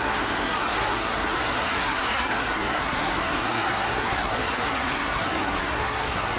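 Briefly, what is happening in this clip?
Road traffic.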